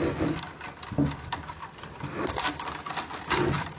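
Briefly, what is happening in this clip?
Green willow rods rustling, clicking and tapping against each other as they are woven by hand around willow uprights: a run of irregular light taps and scrapes.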